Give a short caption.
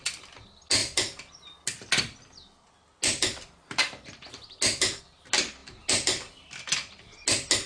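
Click-type torque wrench on car wheel nuts, tightening them to 105 newton metres.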